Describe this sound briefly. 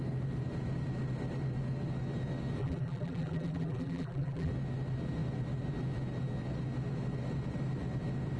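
ATR 42-600's Pratt & Whitney PW127-series turboprop engines and propellers at taxi power, heard from inside the cabin: a steady low drone with a thin high whine over it.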